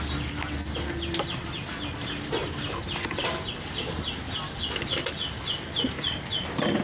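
A bird chirping over and over in a quick run of short, falling chirps, about four a second, with a few sharp knocks, the loudest near the end.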